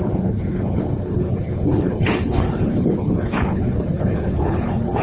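Night-time insect chorus, crickets chirping: a steady high trill, with a second insect chirping about twice a second. A couple of faint clicks come near the middle.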